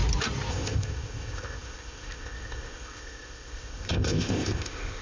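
Rain pattering on a car's roof and windscreen, heard from inside the car. Two short clusters of sharp knocks stand out, one right at the start and one about four seconds in.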